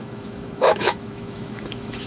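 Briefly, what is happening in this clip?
Hands handling a can of brake fluid and its cap on a carpeted desk.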